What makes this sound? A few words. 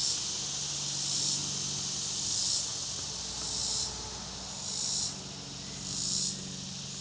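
cicada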